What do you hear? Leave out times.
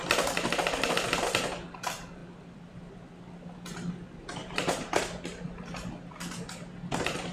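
Computer keyboard typing in fast runs of keystrokes.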